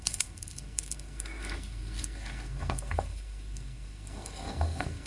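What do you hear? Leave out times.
Glued plastic bezel of a first-generation Nexus 7 being prised off its cracked glass screen with plastic pry tools: a run of small clicks and crackles as the adhesive tape pulls apart.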